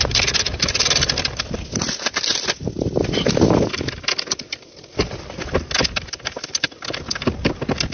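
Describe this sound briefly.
Small metal hardware clinking and jangling, with irregular knocks and scrapes, as a skid plate is positioned and its bolts and retainers are fitted under a UTV. Several longer rustles are mixed in.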